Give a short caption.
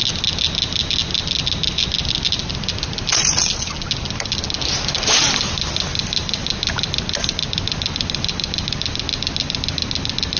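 Fishing reel being cranked steadily to retrieve a crankbait: a fast, even ticking of the reel.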